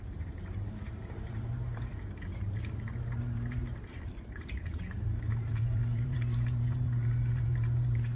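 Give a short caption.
Water running from a kitchen faucet into a stainless steel sink, with a patter of small splashes over a steady low hum.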